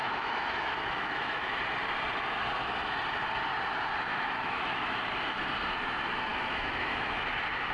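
Embraer 175 regional jet's twin CF34 turbofans running at low thrust as the jet rolls slowly into takeoff position: a steady jet hiss with a whine near the middle of the range, no spool-up yet.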